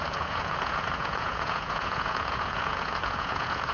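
Steady rain falling on a pond's surface: an even hiss peppered with many small drop ticks.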